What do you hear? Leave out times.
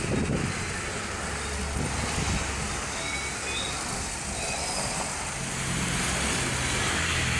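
Road traffic.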